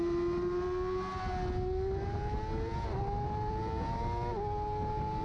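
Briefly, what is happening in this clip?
Racing motorcycle engine at high revs, heard from an onboard camera at speed on a track: its pitch rises and falls steadily with throttle through the corners, with a few sharp dips and jumps as gears are changed. Low wind rush sits under the engine.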